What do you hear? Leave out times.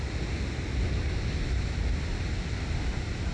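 Sea surf breaking and washing around rocks below a cliff, a steady rush of water, with wind buffeting the microphone in uneven low gusts.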